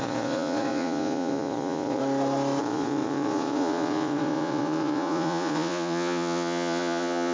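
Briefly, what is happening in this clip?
Portable fire pump's engine running at full throttle with a steady high note while it pumps water through the hose lines to the nozzles.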